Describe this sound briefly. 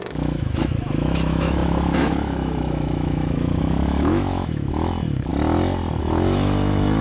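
Dirt bike engines revving on a steep hill climb.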